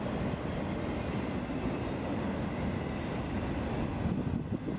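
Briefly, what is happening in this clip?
Freight train of enclosed autorack cars rolling past close by at speed: a steady rumble and clatter of steel wheels on the rails.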